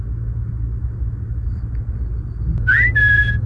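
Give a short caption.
A steady low rumble.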